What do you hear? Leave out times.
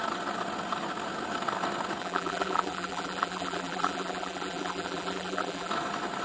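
A milling machine's spindle runs steadily while a 5 mm slot drill cuts a through-slot in a clamped metal mould plate, making a continuous machining whine with a few held tones.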